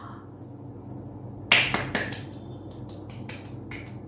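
A person clapping: an irregular run of short, sharp hand claps starting a little under two seconds in, the first the loudest.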